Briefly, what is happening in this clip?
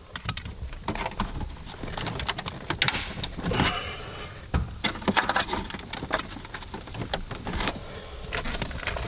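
Hands and pliers working behind a pickup's opened dashboard: irregular clicks, knocks and rattles of plastic dash parts and wiring.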